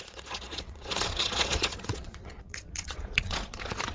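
Crinkling and crunching of crisps being handled and eaten close to the microphone, irregular crackles throughout. A brief low vocal sound near the end.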